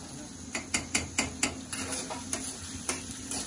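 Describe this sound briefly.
A metal spatula stirring and scraping spices and chopped tomato in an aluminium kadai over a low frying sizzle, with a run of sharp clicks as it knocks against the pan.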